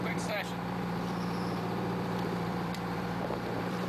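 Boat engine running with a steady, even low hum. A brief higher gliding sound comes about half a second in.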